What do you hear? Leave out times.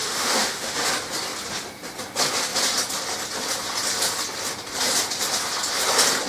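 Irregular rustling and crinkling of something being handled, with many small clicks mixed in.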